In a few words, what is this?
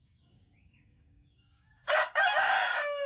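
rooster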